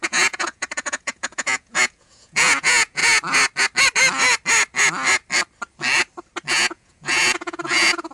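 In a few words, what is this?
duck call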